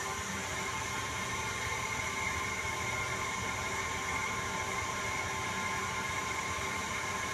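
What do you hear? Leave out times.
Harrison 400T CNC lathe running an automatic parallel-turning pass on aluminium bar, the spindle turning at about 800 rpm: a steady machine whine with several constant tones.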